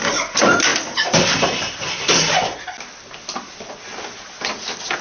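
Knocks and thumps of someone jumping down off a classroom desk onto the floor, the loudest in the first second or so, then quieter scattered knocks.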